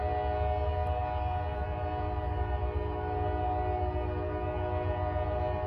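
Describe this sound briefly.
Air horn of a GE Dash 9-44CW freight locomotive sounding a series of five long blasts with several notes at once.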